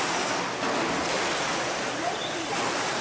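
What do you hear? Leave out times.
Electric 2WD short-course RC trucks racing on an indoor dirt track: a steady, noisy din of motors and tyres on the dirt, with a few sharp knocks.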